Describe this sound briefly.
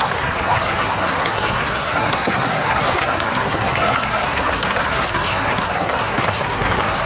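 Running water, streaming and trickling steadily without a break.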